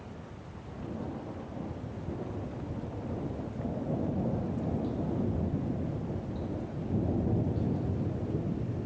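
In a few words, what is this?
rumble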